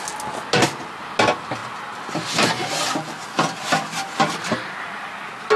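Several separate knocks and clunks of a metal sheet pan with a wire rack being handled and loaded into a solar oven, with a louder clatter near the end.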